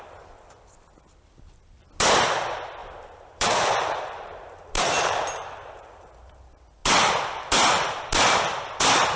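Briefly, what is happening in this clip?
Thirteen gunshots from one shooter's gun, in uneven groups.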